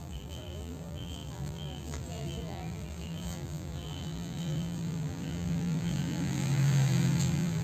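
Insects chirping in short high chirps, about two a second, over a low hum that grows louder in the second half.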